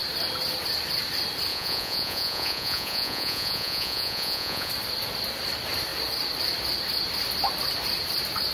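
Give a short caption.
Crickets chirping in a steady chorus, a fast pulsing trill that never stops, over a faint even hiss.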